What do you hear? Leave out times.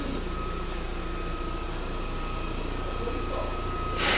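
Seibu 2000 series electric train.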